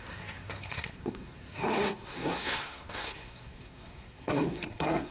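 Heavy steel lathe backing plate being handled and turned over on a workbench: a clunk and rattle about two seconds in, then two sharp metal clanks about half a second apart, each with a short ring.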